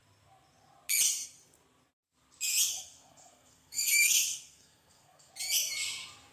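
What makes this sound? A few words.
lovebird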